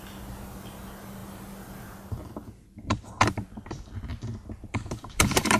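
Steady hiss with a low hum, then from about halfway in a run of sharp clicks and rattles, thickest near the end, like the bolt of a KJW M700P bolt-action airsoft rifle being worked to chamber the next BB after a shot.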